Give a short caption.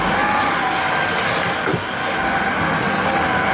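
Cordless stick vacuum cleaner running steadily with a constant motor whine as its floor head is pushed over a woven rug, with a few knocks from the head.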